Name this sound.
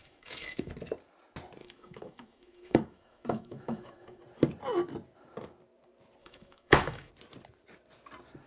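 reciprocating saw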